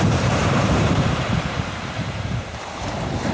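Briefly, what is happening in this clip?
Small waves breaking and washing onto a shingle beach, with wind buffeting the microphone.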